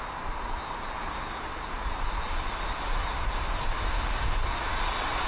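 Jet engines of a DHL Airbus A300 freighter landing, a steady rushing roar over a low rumble that grows louder as the plane flares and touches down.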